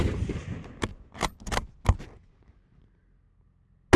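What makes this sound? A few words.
rifle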